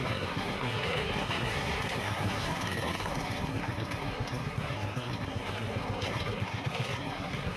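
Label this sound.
car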